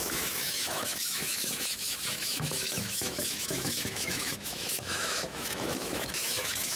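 Long carbon fishing pole being shipped back hand over hand, its sections rubbing and sliding through the hands and over the pole rest, with a continuous rasping rub and irregular clicks and knocks.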